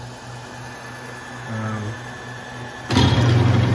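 Homemade brass-annealing machine driven by a garage door opener motor, running with a steady low hum. About three seconds in, a loud mechanical running noise starts suddenly.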